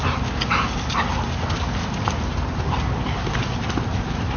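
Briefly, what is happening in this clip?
Several dogs play-wrestling: scuffling.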